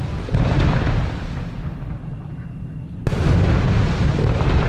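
Aerial firework shells bursting: a sharp bang about half a second in and another past three seconds, each followed by a long rolling echo, with a fainter crack near the end.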